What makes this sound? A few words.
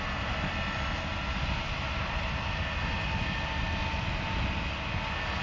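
crane engine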